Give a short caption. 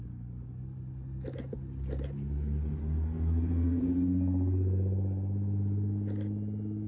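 Nissan GT-R's twin-turbo V6 pulling away and accelerating.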